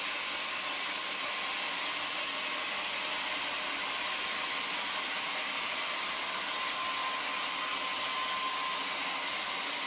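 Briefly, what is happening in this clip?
Band saw mill running with its blade cutting lengthwise along a squared teak beam: a steady, even noise of blade and machine.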